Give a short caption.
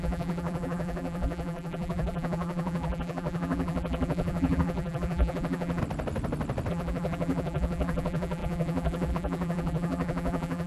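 Multirotor drone's electric motors and propellers buzzing steadily at a constant pitch, with a faint high whine above, heard close up through the drone's own camera microphone.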